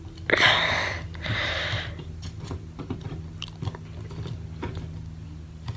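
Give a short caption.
Hands handling a plastic wrestling action figure and fitting a plastic toy championship belt around its waist: scattered small plastic clicks and rustles.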